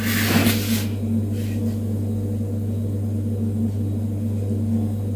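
Steady low electrical hum with a few higher overtones. A brief soft rustle comes in the first second.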